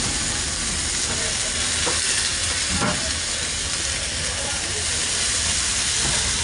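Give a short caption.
Vegetable noodles and sauce sizzling steadily in a hot iron wok, with a few short knocks spaced through it.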